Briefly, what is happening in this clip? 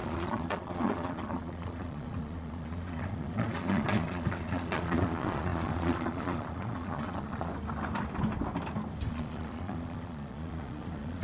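Volvo EC210B crawler excavator's six-cylinder diesel engine running steadily under hydraulic load while its steel bucket scrapes into a pile of broken rock. Stones clatter and tumble in bouts.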